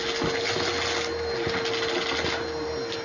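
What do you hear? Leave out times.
Upright vacuum cleaner running with a steady motor whine while its brushroll crunches and crackles through small pink plastic bits on carpet. The crunching comes and goes in bouts as the vacuum passes over the debris.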